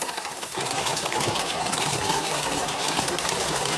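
Rain and hail pattering on grass, then from about a second in a sudden change to louder, denser drumming of rain and hail on a car's body, heard from inside the car.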